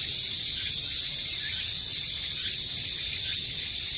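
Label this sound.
insects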